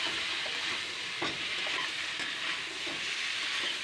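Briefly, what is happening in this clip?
Potato, cucumber and green beans sizzling steadily in oil in a metal kadhai, stirred with a steel spatula that scrapes and clicks against the pan now and then.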